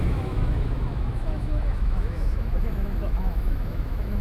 Fuzhou Road, Shanghai - soundwalk
Walking in the street, Traffic Sound, Street, with moving pedestrians, Binaural recording, Zoom H6+ Soundman OKM II